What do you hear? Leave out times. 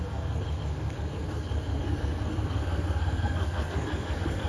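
Alishan Forest Railway red diesel locomotive DL-39 running as it moves slowly past.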